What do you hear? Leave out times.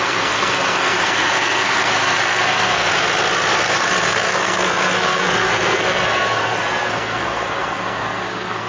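Tractor engines running. A Massey Ferguson drives off after its pull and its engine fades.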